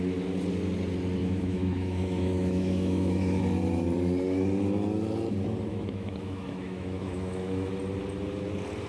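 Road traffic: a vehicle engine accelerating, its pitch rising for a few seconds and then dropping about halfway through, over a steady low engine hum.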